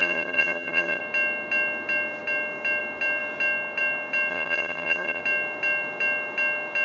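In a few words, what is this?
freight train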